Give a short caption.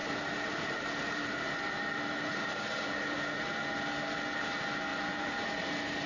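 Matsuura 5-axis CNC machining centres cutting metal parts: a dense hiss of cutting and coolant with steady whining tones from the spindle and tool. The tones and hiss change abruptly several times.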